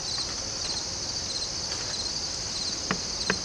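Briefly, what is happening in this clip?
Crickets and other insects chirring in a steady, dense chorus with a regular pulsing beat, broken by a few scattered faint clicks.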